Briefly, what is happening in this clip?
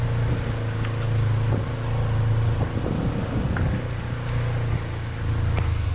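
UTV engine running steadily while driving along a rough dirt track, its pitch shifting a little with the throttle, with wind buffeting the microphone and a few sharp ticks.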